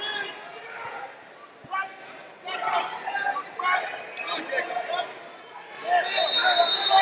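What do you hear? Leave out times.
Voices shouting and talking across a large, echoing arena hall.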